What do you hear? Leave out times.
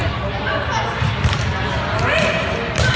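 Volleyball being struck by players' hands and forearms in a rally: short sharp slaps.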